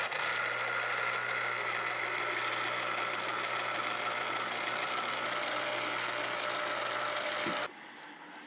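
Electric citrus juicer motor running with a steady hum while lemons and oranges are squeezed. It cuts out abruptly about seven and a half seconds in and starts again near the end.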